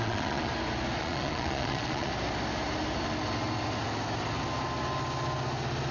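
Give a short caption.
Freight train hopper cars rolling past with steady wheel-and-rail noise.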